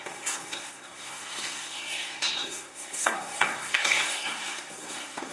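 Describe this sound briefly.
Irregular metallic clanking and knocking of firefighters' gear, such as air-pack cylinders and hand tools, as they crawl across a concrete floor.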